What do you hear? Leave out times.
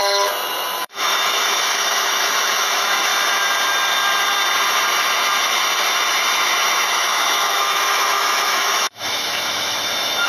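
Five-axis CNC router milling katsura wood with a long spindle-mounted cutter: steady cutting noise under a thin high whine.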